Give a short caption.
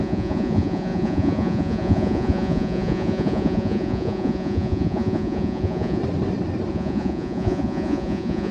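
Freight train cars rolling past.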